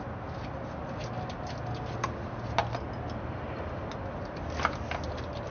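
A few light metallic clicks and clinks as positive battery cable terminals are handled and lifted off the battery posts, over a steady low background hum.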